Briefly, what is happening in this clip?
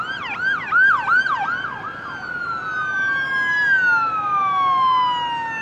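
Emergency vehicle sirens of an approaching escort procession.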